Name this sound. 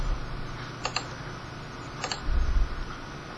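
computer mouse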